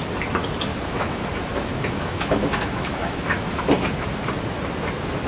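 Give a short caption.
Someone eating: faint, irregular clicks of a fork on a plate, with chewing.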